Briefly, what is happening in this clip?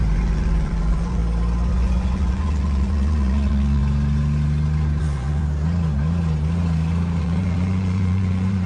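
Scania 124 truck's inline-six diesel with a straight-through exhaust, heard from inside the cab, running steadily under way.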